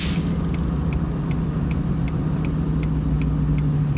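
Steady car engine and road noise heard from inside the cabin, with the turn-signal blinker ticking evenly about three times a second as the car prepares to turn.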